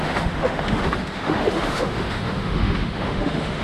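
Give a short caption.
Wind buffeting the camera's microphone in an uneven low rumble, over shallow seawater sloshing.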